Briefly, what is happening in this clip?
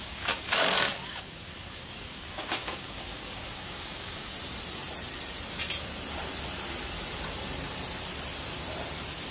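Scattered metal clanks and knocks of hand tools and brake parts as a front brake caliper and disc are taken off a car's wheel hub, over a steady hum.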